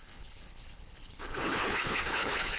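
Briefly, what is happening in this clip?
A person with a head cold blowing their nose into a tissue.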